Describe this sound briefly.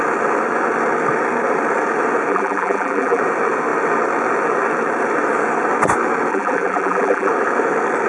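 Steady machine noise, a constant even hum and rush.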